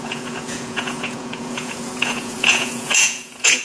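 Brass valve head being screwed by hand onto a SodaStream CO2 cylinder packed with dry ice, with small clicks and scrapes from the threads. In about the last second come three short, sharp spurts of gas as the sublimating dry ice starts to pressurize the cylinder.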